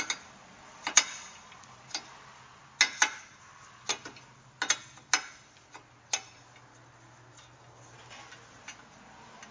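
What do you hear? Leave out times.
Irregular sharp metal clicks from an open-end wrench knocking on an EFI temperature sender and the intake manifold as the sender is loosened and unscrewed. A faint steady low hum runs behind.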